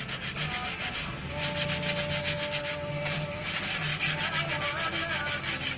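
Sandpaper on a sanding pad rubbed quickly back and forth over a scooter's plastic body panel, about five scraping strokes a second. The panel is being sanded down over scratches and cracks before repainting.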